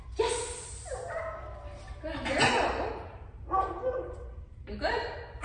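A woman speaking in short phrases, about six of them with brief gaps between.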